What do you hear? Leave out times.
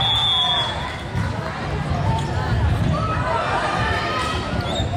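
Indoor volleyball match in a gym.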